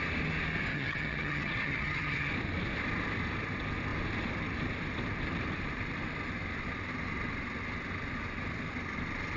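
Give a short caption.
Yamaha XT660Z Ténéré single-cylinder motorcycle engine running steadily while being ridden, heard from an onboard camera.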